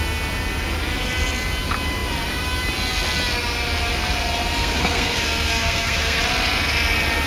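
The Silverlit X-Twin Turbo-Fury's twin small electric motors and propellers buzzing as the toy RC plane flies overhead, the pitch drifting slightly up and down.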